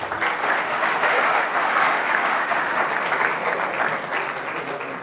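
Audience applauding, the clapping building over the first couple of seconds and then slowly dying away.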